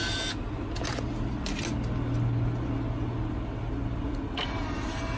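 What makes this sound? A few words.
car stereo mechanism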